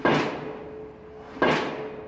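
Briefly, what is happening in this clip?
Diesel impact pile hammer driving a steel pile.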